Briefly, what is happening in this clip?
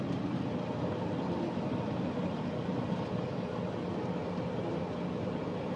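Steady engine hum and road noise heard from inside a vehicle's cabin as it drives slowly along a street.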